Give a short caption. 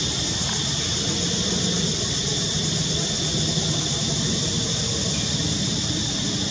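Steady, high-pitched insect drone that holds level throughout, over a low background rumble.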